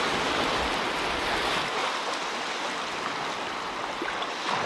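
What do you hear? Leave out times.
Small surf washing onto a sandy beach, a steady hiss of water that swells and eases gently.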